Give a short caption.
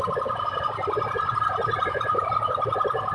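Stacks of horn loudspeakers in a DJ sound-box competition blaring a distorted, siren-like wail, with steady high and middle tones over a fast flutter.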